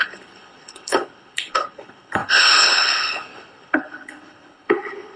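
Scattered clicks from typing on a laptop keyboard, a short breathy rush of noise about two and a half seconds in, then a few ringing plinks about a second apart.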